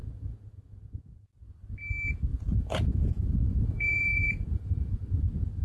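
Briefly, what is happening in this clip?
Shot timer's start beep.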